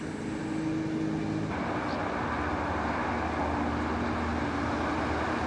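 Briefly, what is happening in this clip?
Steady motor-vehicle noise with a low hum.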